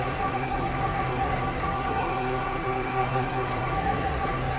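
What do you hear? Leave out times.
Parkzone Icon RC seaplane's electric motor and propeller heard from the onboard camera: a loud, steady high whine at nearly constant pitch, over heavy wind rush from flight.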